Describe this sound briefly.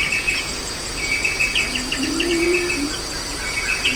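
Tropical forest ambience.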